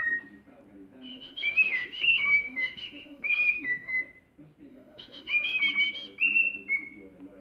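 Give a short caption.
Cockatiel singing: three phrases of short, slurred whistled notes with pauses between them.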